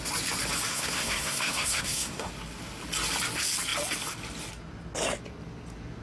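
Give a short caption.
Garden hose spray nozzle on its jet setting, water hissing out in a hard stream.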